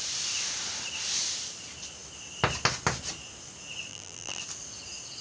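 Felt blackboard duster rubbing chalk off a blackboard, a soft scrubbing hiss, followed about two and a half seconds in by a few sharp taps and scrapes of chalk writing on the board.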